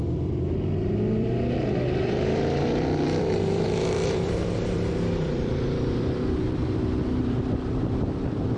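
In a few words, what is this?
car engine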